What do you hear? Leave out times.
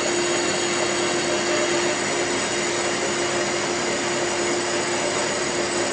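Ship's deck winch motor running with a steady whine as it hoists a CTD water-sampling rosette off the deck.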